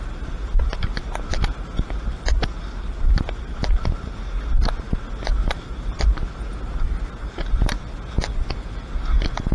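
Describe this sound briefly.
Footsteps through tall dry grass.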